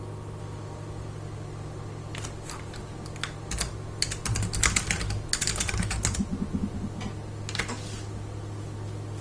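Computer keyboard typing in short runs of keystrokes, starting about two seconds in and stopping near the end, over a faint steady low hum.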